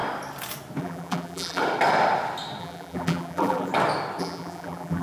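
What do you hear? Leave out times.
A squash rally.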